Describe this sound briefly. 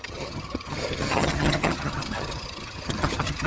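Mountain bike moving down a dirt trail.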